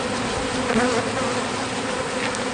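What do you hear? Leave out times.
A swarm of Russian honey bees buzzing in a steady hum.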